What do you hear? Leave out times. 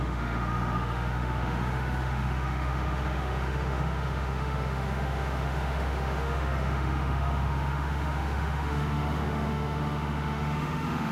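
Mahindra jeep engine running as the jeep drives along a muddy off-road track, heard from inside the vehicle.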